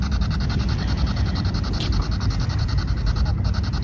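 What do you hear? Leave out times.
P-SB7 spirit box sweeping through radio frequencies, giving a steady, rapidly chopped hiss of static, with a few brief clicks from the devices being handled.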